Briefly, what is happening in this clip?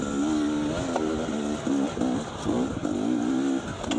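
Enduro dirt bike engine revving up and down constantly under the rider's throttle as it picks its way over rocky trail.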